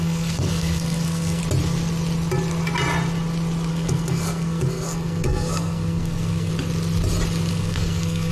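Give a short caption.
Chopped okra frying in a nonstick kadhai, sizzling as a steel spatula stirs and scrapes it, with frequent irregular clicks of the spatula against the pan. A steady low hum runs underneath.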